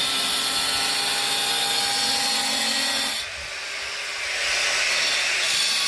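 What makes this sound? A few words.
tile saw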